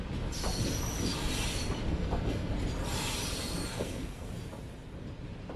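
Train rolling on rails: a steady low rumble with occasional clicks, and two high-pitched stretches of squeal-like noise, one about a second in and one about three seconds in, easing off slightly toward the end.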